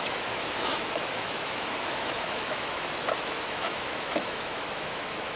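Steady background hiss with a few faint taps and scrapes as a hand tool works at the opening of a wooden package of honeybees.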